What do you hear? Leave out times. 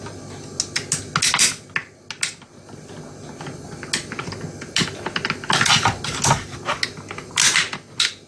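Irregular clicks and crackles of a thin clear plastic blister tray being squeezed and flexed by hand as two large electrolytic capacitors are popped out of it, with a few sharp single taps.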